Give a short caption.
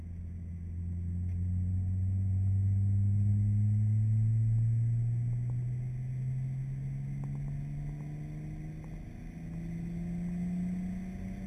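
Car engine heard from inside the cabin while driving.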